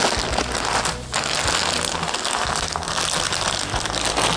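Clear plastic bag full of jigsaw puzzle pieces crinkling as hands work it open, with many small crackles throughout.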